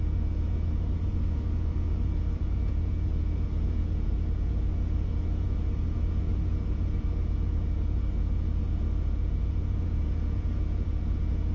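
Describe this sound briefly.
Helicopter engine and rotor running with a loud, steady low drone.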